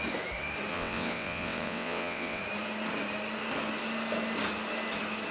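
Binatone electric hand mixer running steadily, its beaters churning soft butter in a glass bowl while the butter is being creamed. The motor makes a steady high whine over a low hum, with a few light clicks from the beaters against the bowl.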